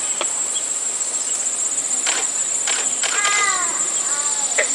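Steady, high-pitched pulsing trill of an insect chorus, such as summer crickets or katydids. It carries a few faint clicks, and two short falling calls come a little past halfway.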